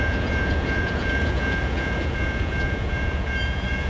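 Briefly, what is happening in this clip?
Freight train rolling slowly away on a curve.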